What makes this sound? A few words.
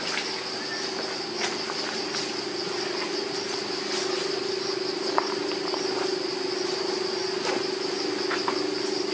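insects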